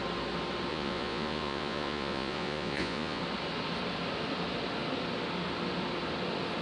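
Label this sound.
room hum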